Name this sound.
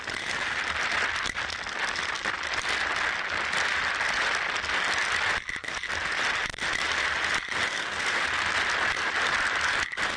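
rain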